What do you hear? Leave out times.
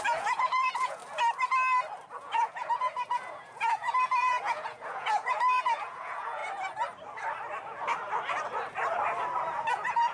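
A pack of hunting dogs yelping and baying excitedly, many high-pitched calls overlapping without a break.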